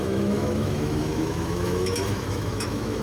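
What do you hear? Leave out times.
Road traffic running steadily.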